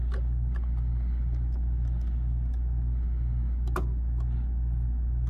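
A screwdriver turning a CPU heatsink's captive screw gives faint ticks and one sharp click about three and a half seconds in, over a steady low hum that pulses slowly.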